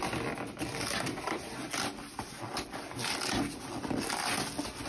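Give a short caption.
Cardboard box being pried open by hand.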